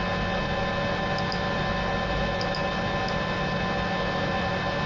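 Steady electrical hum made of several constant tones. A few light computer-mouse clicks come between about one and three and a half seconds in: two quick pairs, then a single click.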